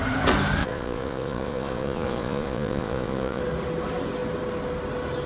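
A few footsteps in sandals on concrete stairs, then, after a cut, a steady hum with one thin unchanging tone over a low, even noise.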